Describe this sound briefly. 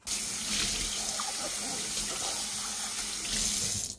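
A fibrous dishcloth scrubbing a wet plastic container, giving short squeaks of squeaky-clean plastic.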